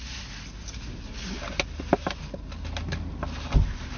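Light handling noises of a plastic fork and its wrapper and a cardboard takeout box: a few small clicks about two seconds in, and a dull thump near the end, all over a steady low hum in the car cabin.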